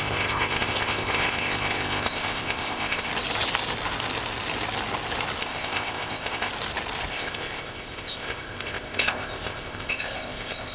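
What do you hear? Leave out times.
Syrup for violet jam bubbling at a rolling boil in an enamel pot, with a metal spoon clinking against the pot now and then.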